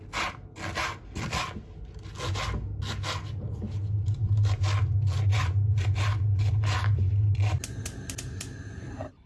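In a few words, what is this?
knife chopping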